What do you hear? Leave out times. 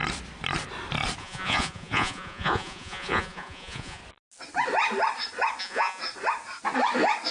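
Several different animal recordings cut one after another.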